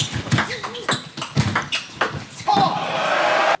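Table tennis ball clicking off bats and table in a quick doubles rally, the hits coming at irregular short intervals. Near the end a crowd cheers and shouts, then cuts off suddenly.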